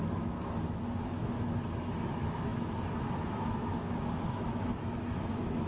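Steady road and engine noise inside a car driving on a freeway: an even rumble of tyres and engine with a constant low hum.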